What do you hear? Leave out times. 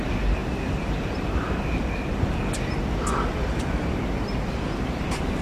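Outdoor background noise.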